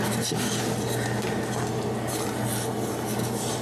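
Wooden spoon stirring and scraping the bottom of a stainless steel pot of strawberry jam at a hard rolling boil, the boil that cannot be stirred down, which sets the pectin. A few sharp knocks of the spoon against the pot come in the first half second, then quieter scraping.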